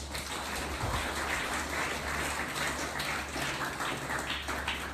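Audience applauding: dense, steady clapping that starts suddenly and breaks into more separate claps near the end.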